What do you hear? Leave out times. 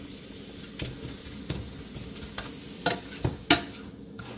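Ground beef sizzling in a hot stainless steel skillet while a slotted spatula breaks it up, scraping and tapping against the pan.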